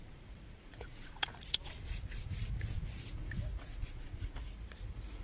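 Two sharp clicks about a third of a second apart, followed by a few fainter ticks and low rustling handling noise.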